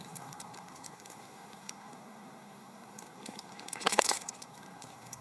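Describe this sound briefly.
Small metal pieces jingling in scattered light clicks.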